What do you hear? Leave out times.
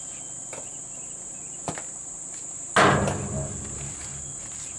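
Insects shrilling steadily in a high band.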